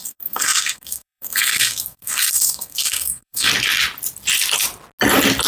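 Bare hands mixing boiled mashed potato with chopped onion, green chillies and capsicum in a bowl: faint, soft squishing and crunching, one stroke roughly every three-quarters of a second.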